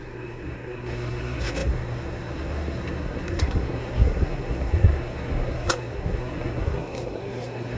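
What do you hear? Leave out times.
Steady hum of a running workshop machine motor, overlaid by scattered knocks and rustles of the phone being handled against clothing.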